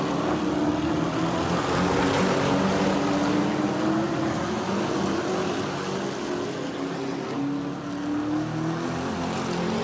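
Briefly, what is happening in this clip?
Pack of super truck racing engines running at speed around a paved oval, several engines sounding together. Their pitch rises and falls in long sweeps as they circle.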